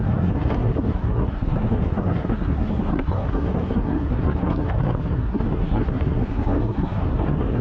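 Steady wind noise rushing over a racing road bicycle's camera microphone at about 55 km/h.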